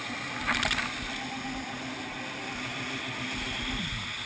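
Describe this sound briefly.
Jet ski engine running at speed with water rushing and spray.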